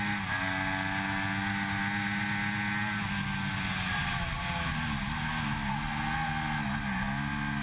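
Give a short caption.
2006 Triumph Daytona 675's three-cylinder engine at track pace: revving up through the gears.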